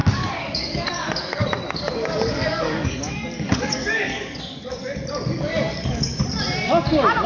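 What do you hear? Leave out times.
A basketball bouncing on a hardwood gym floor, repeated thuds as a player dribbles at the free-throw line, with spectators' voices chattering in the background.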